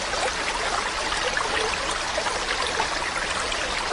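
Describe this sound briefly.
Running water with a steady, even rush.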